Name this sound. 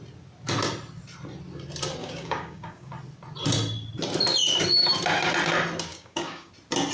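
sewing machine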